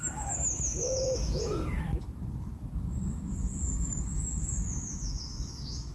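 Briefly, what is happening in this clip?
Songbird singing.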